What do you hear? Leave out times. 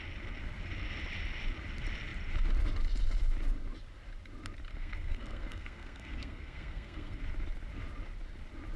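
Mountain bike speeding down a dirt trail, heard from a helmet-mounted camera: wind buffeting the microphone with tyre rumble and scattered sharp clicks and rattles from the bike over bumps.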